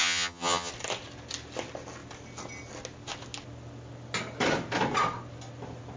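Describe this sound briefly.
Kitchen sounds.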